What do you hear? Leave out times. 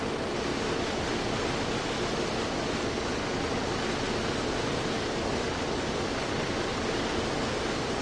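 Inside a Gillig Phantom diesel transit bus: a steady hum from the running bus.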